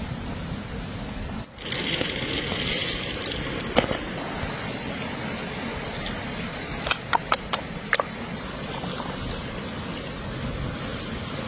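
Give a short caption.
Steady rush of a creek under everything.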